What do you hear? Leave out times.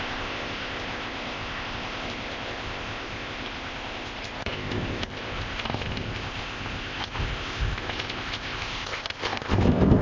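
Heavy rain pouring down onto pavement: a dense, steady hiss with occasional short knocks.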